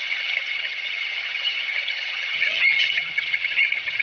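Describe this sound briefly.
Short, sharp bird calls over a steady hiss.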